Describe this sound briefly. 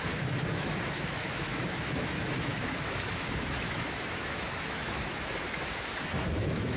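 Heavy rain pouring steadily onto a roof and foliage. Deep rolls of thunder rumble in several times.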